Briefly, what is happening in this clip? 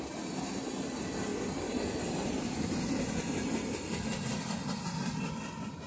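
Freight cars of a passing manifest train rolling by: steel wheels rumbling and clacking on the rails.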